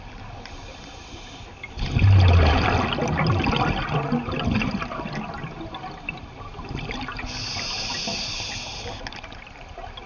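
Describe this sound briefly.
Scuba diver breathing through a regulator.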